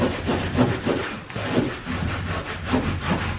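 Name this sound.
wall scrubbing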